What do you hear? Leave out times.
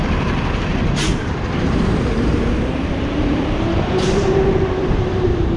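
Steady wind rumble on a handlebar- or helmet-mounted action camera's microphone while cycling, mixed with road traffic.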